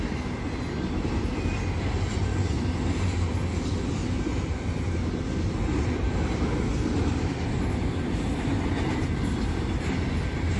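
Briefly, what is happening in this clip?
Freight cars of a Union Pacific manifest train rolling past: a steady rumble of steel wheels on the rails.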